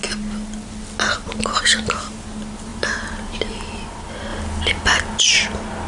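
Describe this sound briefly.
Stone facial roller rolling over the skin close to the microphone: scattered small clicks and short soft hissing, brushing sounds.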